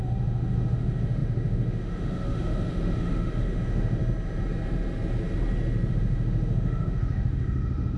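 Helicopter in flight heard from inside the cabin: a steady, rapid rotor beat in the low end with a steady turbine whine above it.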